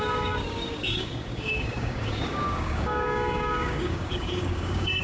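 Vehicle horns honking again and again in heavy city traffic over the rumble of engines: several horns of different pitch, with two longer blasts about a second long near the start and about two and a half seconds in, and short toots between them.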